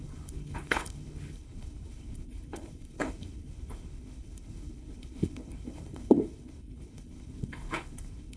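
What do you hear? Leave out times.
Small painted clay miniatures clicking and tapping against each other and the tabletop as they are picked up and set down.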